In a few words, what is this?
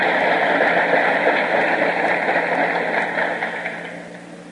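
audience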